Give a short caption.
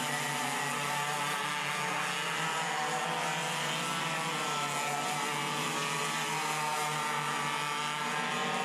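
Several racing kart engines running together, revving with the pitch of each rising and falling over and over as the karts accelerate and slow.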